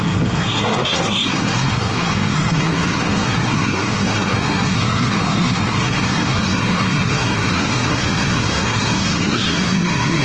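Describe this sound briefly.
Steady road traffic noise of motorcycles, scooters and an auto-rickshaw, heard from a vehicle moving with them: a low engine hum and tyre and wind rush that holds level throughout.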